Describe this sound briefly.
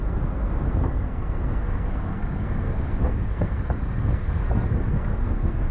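2001 Porsche Boxster's flat-six engine running as the car drives with the top down, mixed with wind rumble on the microphone and road noise.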